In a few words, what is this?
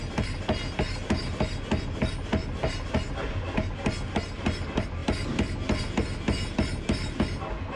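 power hammer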